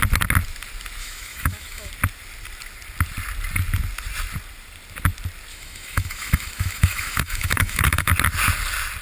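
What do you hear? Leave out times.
Skis scraping and hissing over packed snow on a downhill run, with wind rumbling on a helmet-mounted camera. Frequent sharp knocks come through the helmet as the run goes over bumps.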